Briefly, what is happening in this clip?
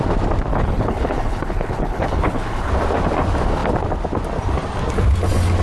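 Wind buffeting a camera microphone held out of a moving car's side window, a loud, gusty low rumble over the car's road noise.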